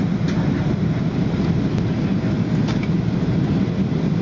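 Steady cabin roar inside a Boeing 737-800 on approach, from its two CFM56-7 turbofan engines and the airflow past the fuselage, heard from a window seat behind the wing. There are a couple of faint clicks near the start and about three seconds in.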